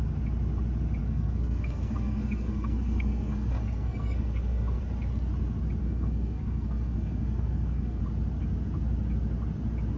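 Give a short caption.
Semi truck's diesel engine running while driving, heard from inside the cab as a steady low rumble. A faint, regular light ticking runs along with it.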